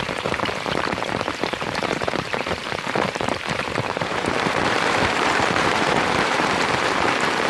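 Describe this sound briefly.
Heavy rain falling on a tipi tent's fabric, heard from inside.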